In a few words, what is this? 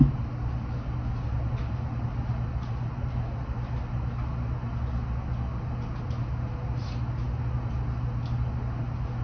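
hum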